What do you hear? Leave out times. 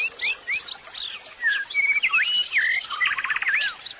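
Several songbirds calling and singing over one another.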